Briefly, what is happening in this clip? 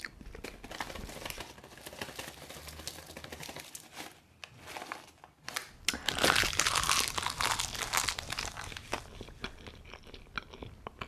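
Plastic bag of dried chili peppers crinkling and crackling as it is handled and opened.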